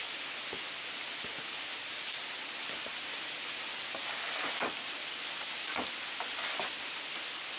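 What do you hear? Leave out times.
Bamboo being sawn by hand.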